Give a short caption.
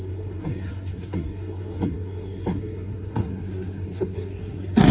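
A fishing boat's engine running steadily.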